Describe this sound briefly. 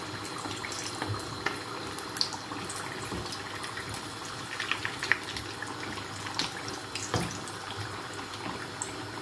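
Samosas deep-frying in hot oil in a frying pan: a steady sizzle with frequent sharp crackles and pops.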